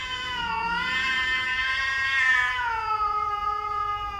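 A domestic cat's caterwaul: one long, wavering yowl lasting about five seconds that cuts off sharply near the end, the threat call of two cats facing off in a standoff.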